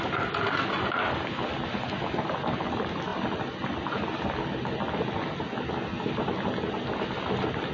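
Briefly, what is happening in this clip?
Asam pedas curry simmering in a wide metal pan, bubbling steadily.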